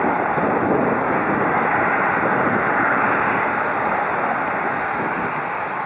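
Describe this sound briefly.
Jet engine noise from a Lufthansa Boeing 737 rolling out on the runway after landing.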